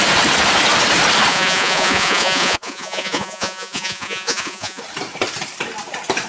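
Heavy hail coming down as a loud, dense, even roar, which cuts off suddenly about two and a half seconds in. Quieter hail follows, with many scattered sharp clicks and knocks of single hailstones striking hard surfaces.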